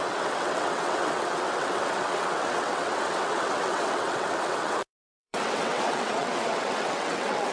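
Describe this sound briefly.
Mountain stream cascading over boulders in small waterfalls: a steady rushing of white water.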